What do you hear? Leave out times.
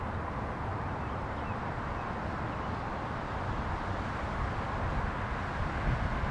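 Outdoor ambience: wind rumbling on the microphone.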